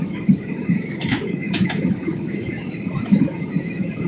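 Cabin noise inside a jet airliner descending to land: a steady low rumble of engines and airflow. A few sharp clicks come through it, about a second in, just before two seconds and past three seconds.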